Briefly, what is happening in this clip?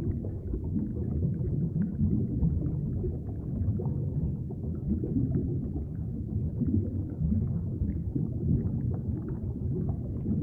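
Steady, muffled low rumble of flowing stream water heard through an underwater camera housing, with faint crackles.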